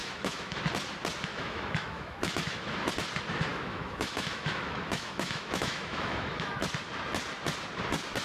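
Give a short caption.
Fireworks display going off.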